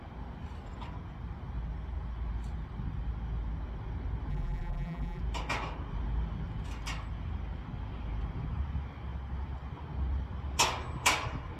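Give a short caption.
Scattered sharp metal clanks and clicks from hands-on work at the rear of a steel car-hauler trailer, over a steady low rumble.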